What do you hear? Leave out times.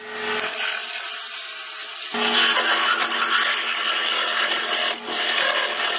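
Wood lathe running with a steady hum while a carbide finishing scraper cuts across the face of a spinning walnut and hard-cured epoxy resin platter.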